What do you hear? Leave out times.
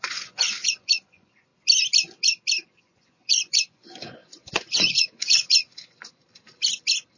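Scarlet-chested parakeets chirping.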